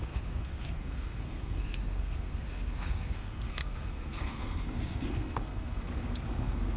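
Small metal pick scratching and clicking against a plastic oil filter housing cap while the old, perished rubber seal is dug out of its groove. The light scrapes and ticks are irregular, with one sharper click about three and a half seconds in.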